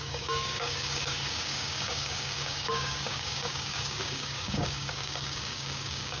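Raw whole prawns frying in hot oil in a nonstick pan, sizzling steadily, with a few sharp clicks and knocks of the steel bowl and wooden chopsticks against the pan; the loudest knock comes about four and a half seconds in.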